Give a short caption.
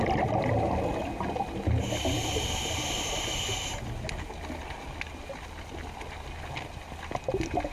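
Scuba diver breathing through a regulator underwater, three full breaths.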